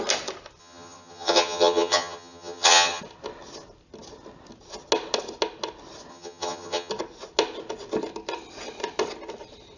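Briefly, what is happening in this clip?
Hand screwdriver backing screws out of a carbon-fibre hull: a long run of small scratchy ticks and clicks as it turns in the screw heads.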